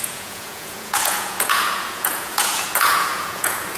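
Table tennis ball clicking back and forth in a rally, struck by bats and bouncing on the table, about two hits a second from about a second in. One side is blocking with long-pimpled rubber (Milky Way Neptune).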